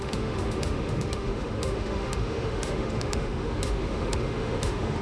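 Bombardier Q400 Dash 8's twin Pratt & Whitney PW150A turboprop engines and propellers running at taxi power, heard inside the cockpit as a steady, dense rumble with a faint drone. Frequent short, sharp ticks and rattles sound through it.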